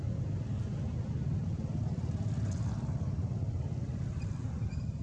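Steady low rumble of outdoor background noise, with a few faint short high chirps near the end.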